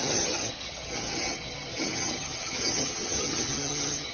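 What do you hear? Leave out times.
Motorised coconut grater running, with a coconut half pressed against its spinning toothed head and rasping in repeated swells over a steady motor hum.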